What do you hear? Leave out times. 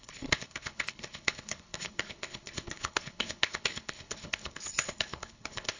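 A deck of tarot cards being shuffled by hand: a rapid stream of light card clicks.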